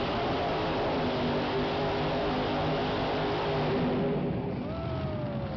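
Iron Warrior monster truck's engine running hard at high revs as the truck spins donuts, then easing off about four seconds in.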